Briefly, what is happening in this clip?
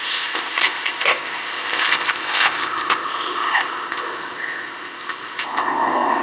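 Kitten eating wet cat food from a plastic tray.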